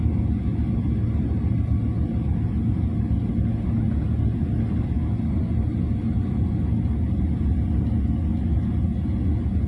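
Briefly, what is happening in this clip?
Boeing 777 cabin noise as the airliner rolls along the ground.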